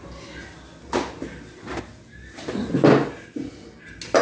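About five separate knocks and clunks, the loudest a little past the middle: a plastic chair being pulled up and sat on at a table, with plates and cutlery being handled.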